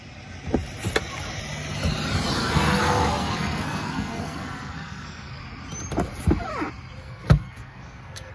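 Rear seatbacks of a 2021 Cadillac XT5 folding down when the cargo-area release buttons are pressed. There are clicks about half a second in, then a rushing sound that swells and fades, and two thumps about a second apart near the end.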